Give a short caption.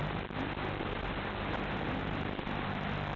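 FPV quadcopter's brushless motors whining, the pitch rising and falling with the throttle.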